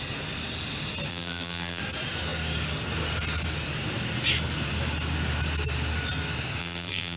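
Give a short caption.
Aerosol spray-paint can hissing steadily as paint is sprayed. Short high bird chirps come now and then through it.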